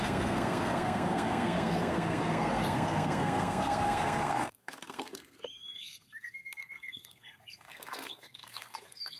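Full-size coach bus running, loud and steady, cutting off suddenly about four and a half seconds in. After that, quieter splashing as a toy is swished through a tub of soapy water, with birds chirping.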